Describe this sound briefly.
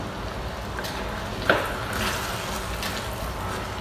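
Chicken and tomato sauce sizzling in a stainless steel wok while a wooden spatula stirs and turns it. Irregular sharp knocks and scrapes of the spatula against the wok sound over the steady frying.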